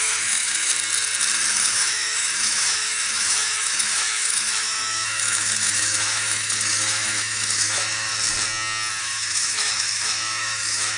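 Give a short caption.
Electric beard trimmer running with a steady buzz while it is pressed and moved over the upper lip and chin, shaving off a mustache. A scratchy high-pitched noise over the buzz rises and falls as the head moves over the skin.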